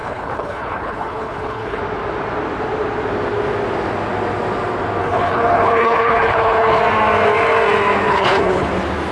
Mid-Town Belvedere, Baltimore, MD, USA - Fitzgerald Garage at night
Thursday Night 8:35pm at Fitzgerald's garage
6th floor, very quiet inside the building
the adjacent highway and train station produced vast amount of sound.
Using a TASCAM-DR40.